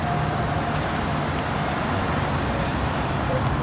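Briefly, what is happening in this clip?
2012 Jeep Grand Cherokee's 3.6-litre V6 idling steadily, heard from outside the vehicle.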